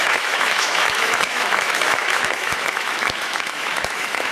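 Audience applauding: many hands clapping at once, easing off slightly toward the end.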